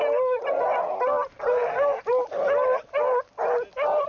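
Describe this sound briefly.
Beagles baying on a rabbit's scent line, several voices overlapping in a near-continuous chorus with short breaks between calls.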